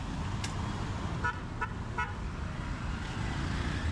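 Street traffic running, with motorbikes and cars passing, and a vehicle horn giving three short toots in quick succession about one and a half seconds in.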